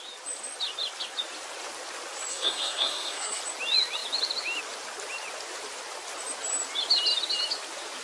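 Birds chirping and trilling in short clusters over a steady rush of running water, like a nature ambience recording. A few lower down-swept whistles come about halfway through, and a denser burst of chirps comes near the end.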